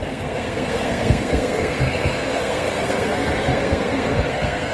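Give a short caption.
PKP Intercity passenger coaches rolling past, their wheels clacking over rail joints in irregular knocks, often in close pairs, over a steady rumble.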